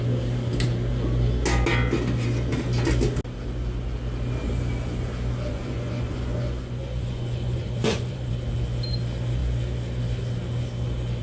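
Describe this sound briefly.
Stainless-steel serving tongs clacking against steel topping trays as toppings are picked up, in a few scattered sharp clicks.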